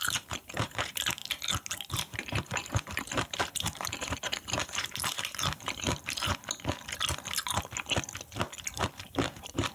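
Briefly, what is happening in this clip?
Close-miked chewing of raw seafood sashimi, with many rapid, crunchy mouth clicks.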